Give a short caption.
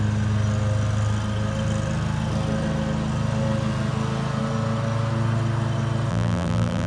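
Commercial lawn mower engine running steadily under cutting load, with an even, constant drone.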